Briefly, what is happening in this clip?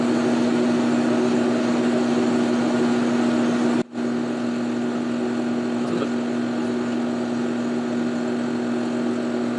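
Metal lathe running steadily under power feed while a carbide parting tool cuts into 304 stainless steel bar, a constant hum with an even tone.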